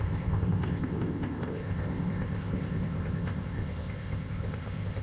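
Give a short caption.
Heavy diesel earthmoving machinery running.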